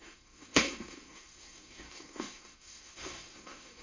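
Scissors cutting through packing tape and cardboard on a shipping box: a sharp snip about a second in, then fainter cutting and crinkling strokes.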